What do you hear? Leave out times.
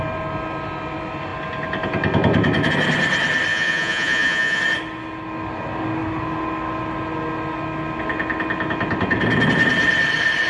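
Mazak CNC lathe spinning a crankshaft, its spindle drive running with a steady whine.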